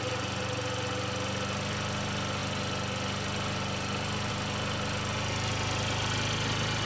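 Small scooter engine idling steadily while its carburetor is adjusted, the revs creeping up a little near the end.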